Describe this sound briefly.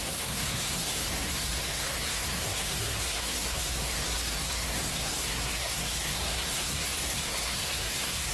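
Water running steadily over rocks in a small cascade, trickling and splashing into a shallow pool.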